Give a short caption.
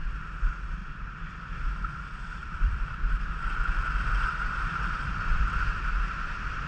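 Wind rumbling over an action camera's microphone while skiing downhill, with the steady hiss of skis sliding and carving on groomed snow that swells and eases with the turns.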